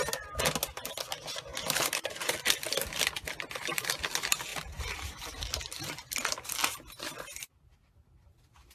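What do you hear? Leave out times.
A sheet of brown paper crinkling and rustling as it is folded and pressed down over the mouth of a glass jar.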